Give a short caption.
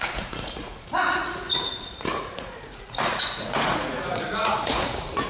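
Badminton rackets striking shuttlecocks and players' shoes thumping on the court floor, many separate sharp hits and thuds through the whole stretch, with voices calling around a large indoor hall.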